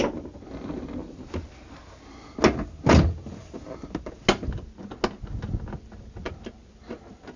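Bosch dishwasher's outer door panel being fitted onto the door: a series of knocks and thumps, the loudest two about two and a half seconds in, followed by sharper single clicks and lighter ticks.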